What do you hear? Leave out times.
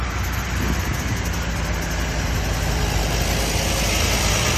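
Old tractor diesel engines running in the open.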